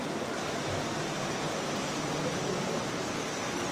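Steady, even background noise of a busy exhibition hall, a broad hubbub with no single clear source standing out.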